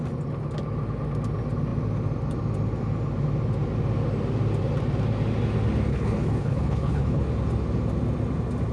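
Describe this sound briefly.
Truck engine running steadily under load, heard from inside the cab while climbing a mountain grade with an empty container.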